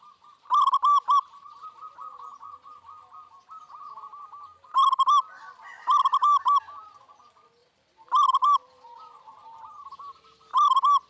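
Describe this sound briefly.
Local zebra dove (perkutut) singing.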